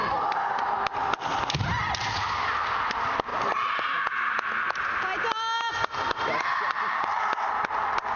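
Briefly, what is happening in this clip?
Kendo bout: bamboo shinai clacking and striking, and bare feet stamping on the wooden floor in many sharp knocks.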